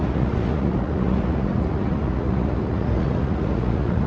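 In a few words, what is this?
ship engine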